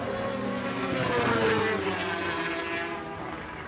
Castle Donington, UK - British Motorcycle Grand Prix 2003 ... moto grandprix ...
Race ... part one ...Starkeys ... Donington Park ... mixture off 990cc four stroke and 500cc two strokes ...